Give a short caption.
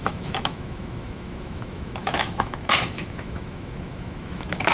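Plastic DVD case being handled.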